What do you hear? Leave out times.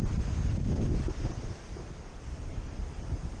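Wind buffeting the microphone of an action camera on a paraglider in flight: a loud, uneven low rumble that swells and eases in gusts.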